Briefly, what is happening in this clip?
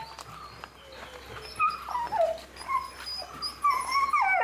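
A dog whining.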